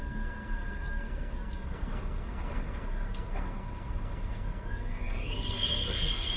cologne, mülheim, berliner str, am marktplatz
morgens am durchgang vom marktplatz zu angrenzender starssenbahnlinie, das singen einer kreissage überliegt in intervallen dem allgemeinen treiben.
soundmap nrw: social ambiences/ listen to the people - in & outdoor nearfield recordings